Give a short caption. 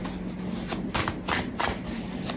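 A tarot deck being shuffled by hand: an irregular string of sharp card snaps and slaps.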